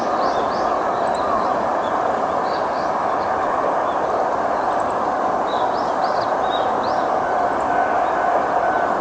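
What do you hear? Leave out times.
Steady distant running sound of a Kanto Railway KiHa 2100-series diesel railcar approaching down the line, with small birds chirping in short high calls throughout.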